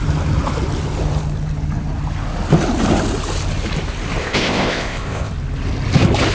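Small lake waves washing onto a sandy, stony shore, with a few louder surges of wash, over wind buffeting the microphone.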